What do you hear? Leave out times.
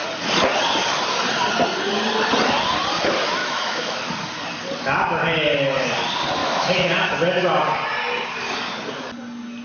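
Radio-controlled monster trucks launching and racing down a concrete track.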